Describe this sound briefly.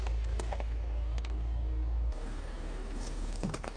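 Car tyre rolling over and crushing things on asphalt.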